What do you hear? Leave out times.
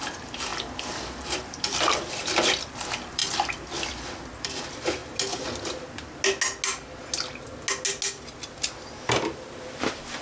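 Soaked rice, broth and ingredients being stirred in a rice cooker's inner pot.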